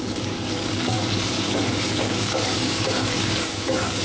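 Onions and chopped tomato sizzling in hot oil in a nonstick kadai while a wooden spatula stirs them, with a few light taps and scrapes of the spatula against the pan.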